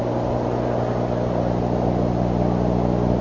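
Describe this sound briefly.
Steady low electrical hum with a layer of hiss, the background noise of an outdoor wildlife camera's microphone.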